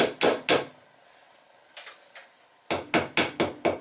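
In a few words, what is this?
hammer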